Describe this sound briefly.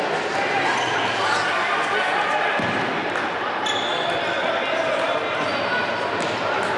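Indoor futsal play in an echoing sports hall: players' and coaches' voices calling out, with the ball being kicked and thudding and shoes squeaking on the wooden court.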